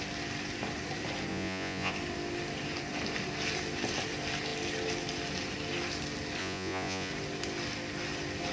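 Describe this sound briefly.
Minced chicken and chopped onion frying in oil in a pan, sizzling steadily while a wooden spoon stirs and breaks up the meat, with a few sharp clicks of the spoon against the pan.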